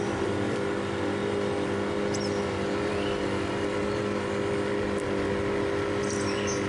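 A steady motor hum holding one pitch, with a few faint light clicks over it.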